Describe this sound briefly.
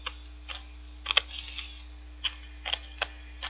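Close-miked eating sounds from drinking and spooning mango shaved ice (bingsu) stirred with milk from a paper cup: a string of sharp clicks and taps.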